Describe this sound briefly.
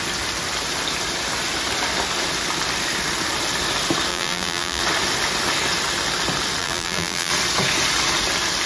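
Small fish frying in hot oil in a saucepan: a steady sizzle. A wooden spoon gives a few light knocks as the pieces are moved about.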